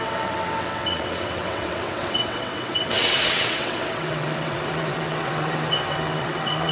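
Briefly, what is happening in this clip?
Haas CNC mill cutting grade 5 titanium under heavy coolant: a steady hiss of coolant spray with steady tones underneath and a few short high chirps.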